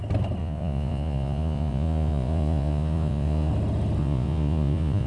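Motorcycle engine running steadily at low revs, a fast, even pulse.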